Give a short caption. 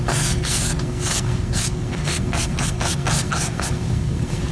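Wide paintbrush sweeping back and forth over wet watercolor paper: a quick run of soft, faint brushing strokes.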